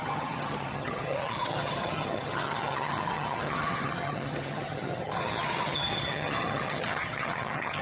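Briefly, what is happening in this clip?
Pickleball paddles striking the hollow plastic ball in rallies: a run of sharp pops.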